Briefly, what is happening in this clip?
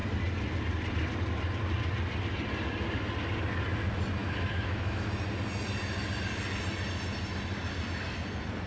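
N scale model grain train running past close by.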